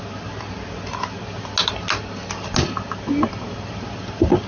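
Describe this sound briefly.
Scattered small clicks and taps of objects being handled close to the microphone, about six in all.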